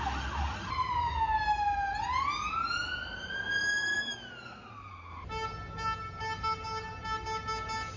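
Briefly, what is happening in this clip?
Police siren wailing, its pitch sliding down and back up in long sweeps, in several passages cut together.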